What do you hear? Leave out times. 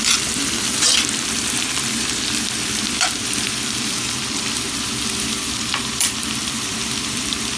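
Potatoes and onion slices frying in hot coconut oil in a pan, a steady sizzle.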